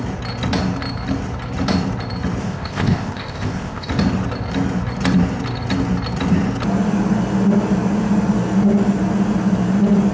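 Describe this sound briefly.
Atlas metal lathe running and turning the outside diameter of a chuck backplate with a carbide tool.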